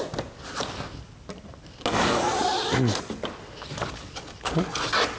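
Utility blade slicing through a wing's decades-old fabric covering in scratchy strokes: one begins sharply about two seconds in, and a longer one runs from about five seconds.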